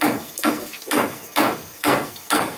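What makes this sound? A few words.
wood strikes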